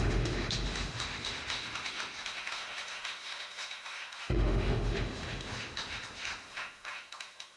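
Two claps of theatrical thunder from the show's sound system, one at the start and one about halfway through. Each hits suddenly with a deep boom and fades away over about four seconds, with a crackling patter like rain over the rumble.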